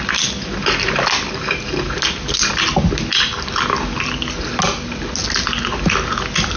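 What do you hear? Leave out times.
Close-up eating sounds of a person eating spicy-sauced snails: many short, wet mouth smacks, sucking and chewing as the snail meat is drawn from the shells.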